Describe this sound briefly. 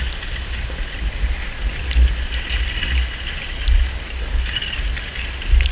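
Skis sliding on packed snow up a drag-lift track: a steady quiet hiss with scattered small clicks, over a fluctuating low rumble on the microphone.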